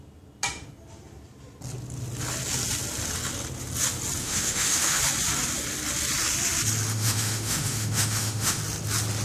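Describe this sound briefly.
A thin plastic food-handling glove crinkling and rustling as a gloved hand rubs over a wooden board, with many quick scratchy crackles.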